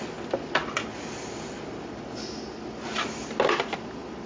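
Board-game components being handled and set down: a few light clicks and rustles, then a louder run of quick knocks about three and a half seconds in.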